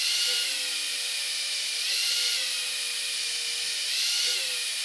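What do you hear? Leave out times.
Corded electric drill boring into the hole of a wooden hammer head clamped in a vise.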